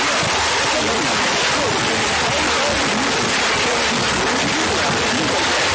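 Very loud, heavily distorted noise with many voice-like wails gliding up and down through it, unbroken throughout.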